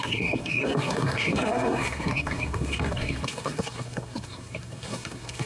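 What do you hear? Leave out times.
Quail chicks scratching and pecking on paper towel around a plastic bottle feeder, with handling rustles and a few faint high peeps.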